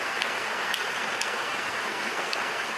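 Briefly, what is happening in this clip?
A shallow stream rushing over rocks, a steady roar of water that changes in tone now and then.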